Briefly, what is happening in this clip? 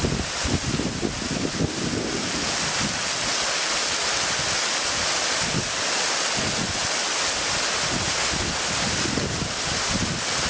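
Mountain waterfall rushing over rocks, a loud steady rush of falling water.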